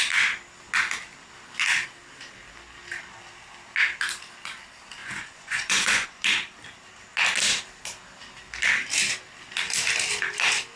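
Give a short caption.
Plastic toy train cars and track pieces cracking and snapping under high heels: a string of sharp, irregular cracks and crunches, some in quick clusters.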